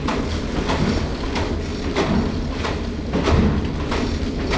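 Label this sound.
knitting machine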